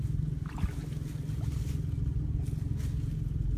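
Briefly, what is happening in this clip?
Leafy branches rustling and scraping as they are laid over a muddy pit, in a few short bursts, over a steady low rumble.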